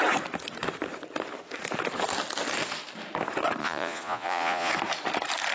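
Trading card packs being handled: foil pack wrappers crinkling and tearing open, and a stack of cards being flicked through. A dense run of rustles and sharp clicks.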